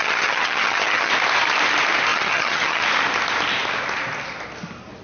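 Audience clapping. The applause dies away over the last couple of seconds.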